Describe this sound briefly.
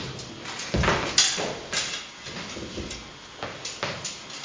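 Fencing footwork and blade contact in a rapier-and-dagger bout.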